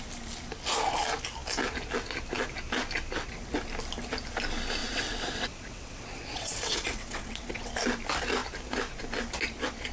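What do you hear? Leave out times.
Chewing and crunching on crisp, freshly fried karaage: irregular crackly crunches.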